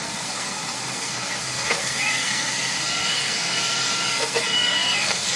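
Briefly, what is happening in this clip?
Electric drive of a radio-controlled Liebherr 576 wheel loader model whining as it drives.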